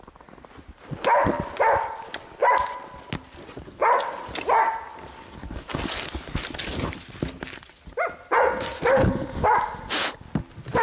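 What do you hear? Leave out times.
Hunting dog barking over and over in quick runs of short barks with brief pauses between: the dog is baying at a sable it has treed.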